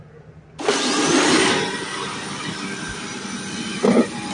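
Xiaomi Mi robot vacuum's suction fan switching on about half a second in, spinning up with a brief rising whine, louder at first and then settling into a steady whir. A single sharp knock near the end.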